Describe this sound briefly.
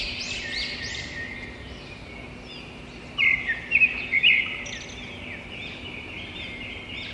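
Tropical rainforest ambience: birds chirping and calling in bursts of quick, rising notes, with quieter stretches between the bursts.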